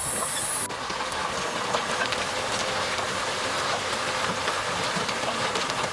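A load of soil and stones pouring out of a tipping Fliegl dump body through its open tailgate: a steady rushing noise with small stones clattering. A high hiss drops away about half a second in.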